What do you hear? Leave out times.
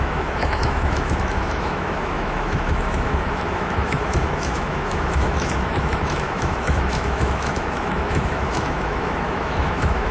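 Computer keyboard being typed on: irregular key clicks coming in quick runs with short pauses, over a steady background hiss and low hum.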